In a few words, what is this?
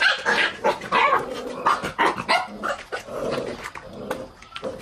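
dog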